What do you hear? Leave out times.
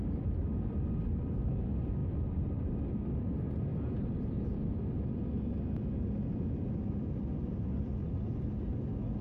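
Airbus A319-111's CFM56 engines at takeoff power, heard from inside the passenger cabin: a loud, steady roar with faint high steady tones above it, through the takeoff roll and climb-out.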